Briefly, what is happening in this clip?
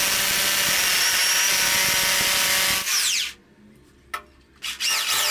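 Corded electric drill with a 14 mm bit boring into a ceramic-tiled wall, its motor whining steadily as the bit grinds.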